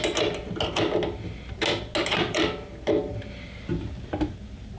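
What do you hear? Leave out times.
Ratchet spanner clicking in short runs of rapid clicks as the nut holding a cable lug on a welder's internal terminal is done up.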